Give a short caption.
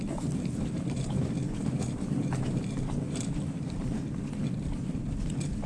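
Footsteps walking along an asphalt road, light clicks scattered over a steady low rumble.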